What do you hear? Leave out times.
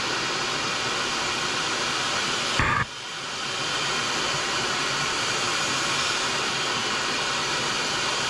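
Steady noise of a MiG-29's twin Klimov RD-33 turbofans and the airflow over the canopy, heard inside the cockpit in flight.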